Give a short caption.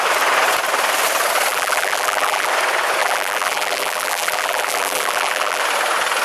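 Helicopter flying low over a torrent: the rotor and engine noise mix with the steady rush of fast white water.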